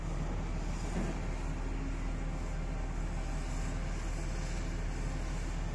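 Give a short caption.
Heavy diesel engines running steadily: a Volvo EC950E crawler excavator digging and swinging rock beside a BelAZ mining dump truck. An engine tone swells and fades as the excavator works.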